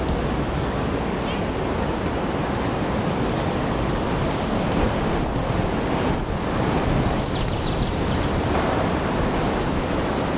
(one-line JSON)
{"title": "Les Aspres, France - Les Aspres, le coq", "date": "2014-02-13 16:40:00", "description": "Près d'une rivière on entend un coq qui chante, Zoom H6, micros Neumann", "latitude": "48.69", "longitude": "0.59", "altitude": "246", "timezone": "Europe/Paris"}